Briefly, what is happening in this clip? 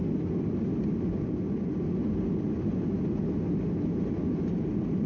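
Steady cabin noise inside an airliner climbing after takeoff: the engines and rushing air make an even low noise without change.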